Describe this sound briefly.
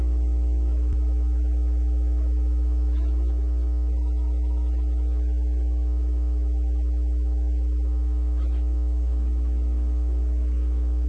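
Steady electrical mains hum, with a series of higher steady tones above it, unchanging throughout.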